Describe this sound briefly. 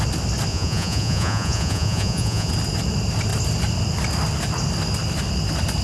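Steady insect chorus, two unbroken high trilling tones held throughout, over a low steady rumble.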